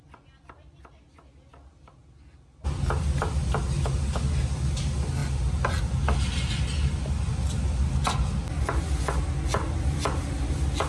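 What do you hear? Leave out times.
Tomatoes frying in a pan while a spatula stirs and taps against it, over a steady low rumble.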